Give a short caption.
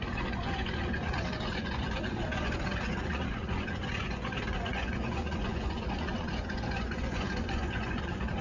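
Triple Mercury 350 outboard engines on a center-console boat running with a loud, steady low drone.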